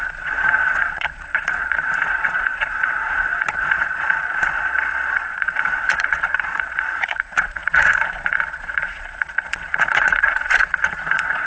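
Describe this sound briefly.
Mountain bike rolling fast over a rough dirt forest track, picked up by a camera mounted on the bike or rider: a steady rush of tyres and wind with frequent knocks and rattles over bumps.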